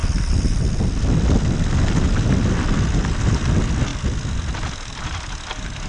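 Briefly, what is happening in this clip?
Wind buffeting an action camera's microphone as a mountain bike rolls along a dirt singletrack, a steady low rumble of rushing air and tyre noise.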